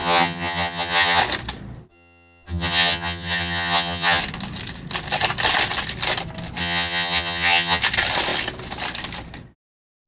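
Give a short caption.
Trading-card packs being torn open, with foil wrappers crinkling and cards handled.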